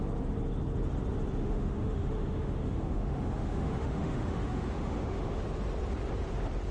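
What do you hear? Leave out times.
Helicopter engine and rotor running loud and steady, heard from inside the cabin as it lifts off and climbs.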